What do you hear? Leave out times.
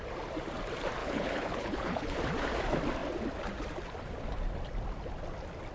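Small ocean waves washing in.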